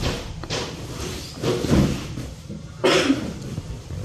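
Soft rustles and swishes of a cotton duvet, sheets and pillows being handled, a few brief ones in the first two seconds.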